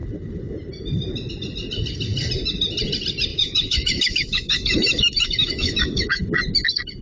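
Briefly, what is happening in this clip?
White-tailed eagle calling.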